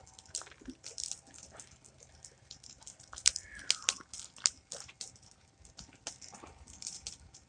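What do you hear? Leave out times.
Campfire of dry logs crackling, with irregular sharp pops and snaps.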